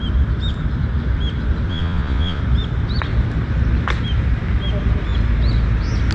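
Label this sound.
bird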